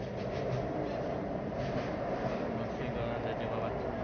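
Taipei Metro C301 steel-wheeled metro train running into a station, heard from on board: a steady rumble of wheels on rail.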